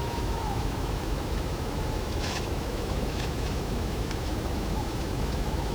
Soundscapes > Nature
Night-time Sounds
Sounds that can be heard are: tawny owl, red fox and dog, all in the distance. There are some sounds of an animal moving and making a squeaking sound that are closer. Though I am not certain, I think these may be a rabbit. There are many wild rabbits in the area. This was an unattended recording with the Zoom H1e and Earsight stereo pair of mics being left overnight in a hawthorn tree. The time is approximately 01:00 in the morning. Recorded in East Sussex, UK.
nature, owl, night, night-time, field-recording, nighttime, fox